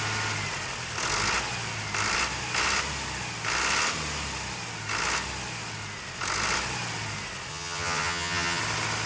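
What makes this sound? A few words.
engine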